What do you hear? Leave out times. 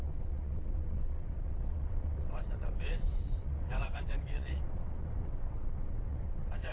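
In-cabin sound of a Suzuki Karimun Wagon R's 1.0-litre three-cylinder engine and tyres at highway speed: a loud, steady low drone and road rumble.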